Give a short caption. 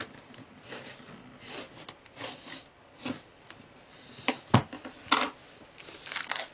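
Scissors snipping and plastic shrink-wrap crinkling as it is cut off a cardboard box: a run of irregular clicks and rustles.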